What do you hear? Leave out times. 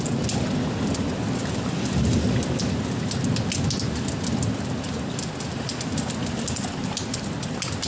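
Rain falling.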